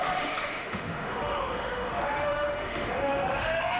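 Gymnasium ambience at the free-throw line: faint, echoing background voices, with a few basketball bounces on the hardwood floor as the shooter readies his next shot.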